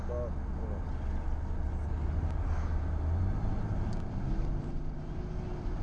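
Steady low drone of a car's engine and tyres heard inside the cabin while driving; the drone changes pitch a little about halfway through.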